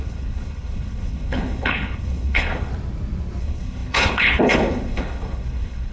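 Pool shot: the cue tip strikes the cue ball and balls click sharply together in a quick cluster about four seconds in, after two fainter knocks about two seconds in.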